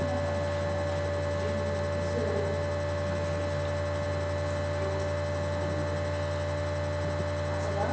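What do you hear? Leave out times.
Steady low electrical hum with faint room noise; the instruments are not playing.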